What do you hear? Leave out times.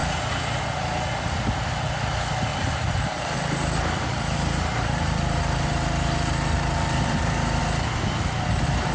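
Diesel engine of a flatbed truck running steadily, with a higher steady whine over it and a few short knocks, as the PODzilla lift frame is moved onto the truck bed.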